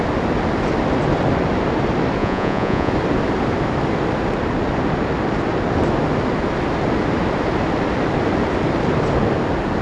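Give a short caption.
Steady rush of air over an RC plane's onboard camera in flight, an even noise with no clear motor tone standing out.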